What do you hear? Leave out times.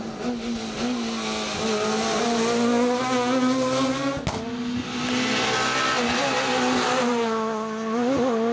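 Rally cars, among them a Peugeot 208, passing at full throttle one after another. Each engine revs up and falls sharply in pitch at gear changes and as the car goes by.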